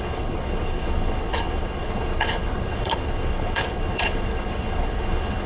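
Five light clinks of a steel bowl against the rim of an aluminium tin as dhokla batter is poured and scraped out, the last clink, about three and a half seconds in, the loudest, over a faint steady hiss.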